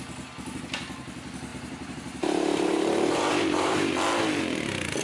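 Apollo pit bike's small four-stroke engine idling with a fast, even beat, then revved hard about two and a half seconds in, its pitch rising and falling through repeated blips of the throttle.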